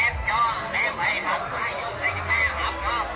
Speech > Solo speech
Nam sell food say 'Nem tro, nem huê thạch, lai vung 20 ngàn hộp, Ngon! Pa tê, chả lụa, chả huế, ngôn!'. Record use iPhone 7 Plus smart phone 2025.05.12 20:32
sell, nem, food, business